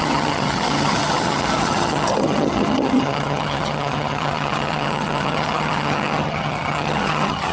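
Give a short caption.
Tractor engine running and revving up under load as it drags the heavy boiler on its timber skids across the concrete, with occasional sharp knocks and clunks.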